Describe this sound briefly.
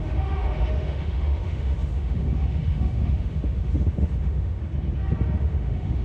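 Two diesel-electric freight locomotives, an EMD SD70ACU and a GE AC4400CW, working at full power to pull a heavy train up a grade, with a deep, steady engine rumble and rolling rail noise.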